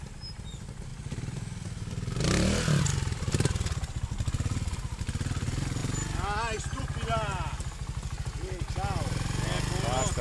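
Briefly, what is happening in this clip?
Single-cylinder trials motorcycle engine idling close by.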